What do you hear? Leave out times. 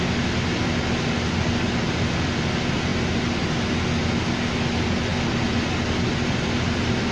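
Cabin noise inside a New Flyer D40LFR diesel transit bus: the engine and ventilation give a steady, even drone with a constant low hum.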